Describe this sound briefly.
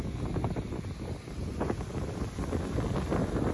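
Gusts of wind buffeting the microphone over the steady rush of the fast-flowing Kali Gandaki river.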